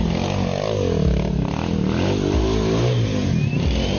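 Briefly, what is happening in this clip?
Stunt motorcycle engine revving up and down over and over as the rider holds wheelies and turns tight circles.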